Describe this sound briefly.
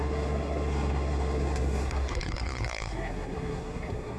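A car being driven on a wet road, heard from inside the cabin: steady engine rumble and tyre noise on the wet tarmac.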